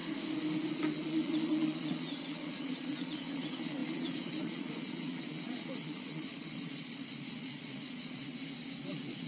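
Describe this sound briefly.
A dense, steady chorus of insects buzzing at a high pitch.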